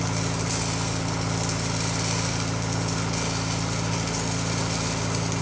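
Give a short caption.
Electric arc welding on a steel tree-shear jaw: a continuous crackling, hissing arc over the steady drone of an engine running underneath.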